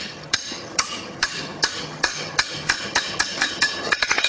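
Hand hammer striking a red-hot bar held in a bending fork hardy on an anvil, about two to three sharp blows a second, bending the hot end into a curve. Near the end the blows give way to a quick run of lighter, closer taps.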